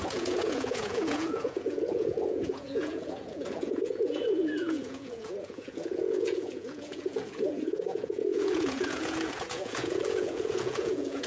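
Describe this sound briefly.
A flock of domestic fancy pigeons cooing continuously, many overlapping coos rising and falling.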